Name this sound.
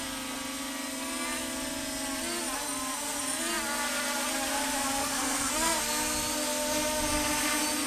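drone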